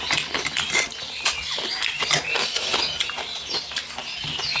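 Eating sounds: close-up chewing and lip smacks, with fingers mixing rice on steel plates, heard as an irregular run of many short clicks.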